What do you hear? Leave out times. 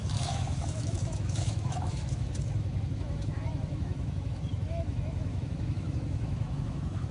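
Busy outdoor street-market ambience: a steady low rumble of traffic with people talking in the background.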